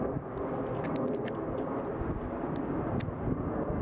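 Twin-engine jet airliner flying overhead, its engines giving a steady, loud noise.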